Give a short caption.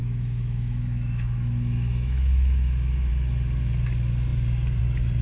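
A Kubota KX016-4 mini excavator's diesel engine runs steadily while its hydraulics work the arm and bucket.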